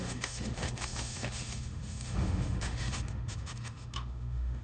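Paper banknotes rustling and scraping against each other as a hand fans, sorts and slides a stack of bills into a cash organizer, in a run of short, irregular scratchy strokes.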